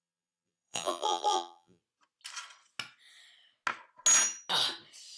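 A boy's short pained vocal sounds, about half a second in, from the burn of a spoonful of Tabasco sauce. Then a spoon and dishes clatter, with a sharp knock about three and a half seconds in that is the loudest sound.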